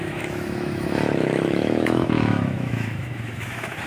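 A motorcycle passing close by on the road: its engine grows loud over about a second, then drops in pitch and fades as it goes away. A short sharp click comes about two seconds in.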